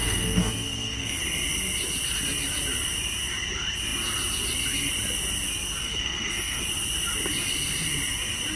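Night insect chorus: crickets keeping up a steady high trill, with a higher buzzing that comes in stretches of about two seconds separated by short breaks. A low rumble underneath cuts off near the end.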